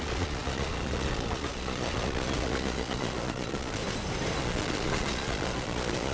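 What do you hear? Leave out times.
Amtrak Silver Star passenger train sounding its multi-chime air horn.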